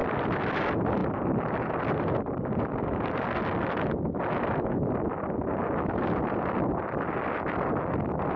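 Wind buffeting the microphone: a loud, steady rushing that rises and dips, as the bicycle rolls along a gravel track.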